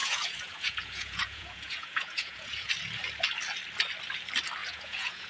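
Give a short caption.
Shallow stream running steadily over stones, with scattered short splashes of feet wading through the water.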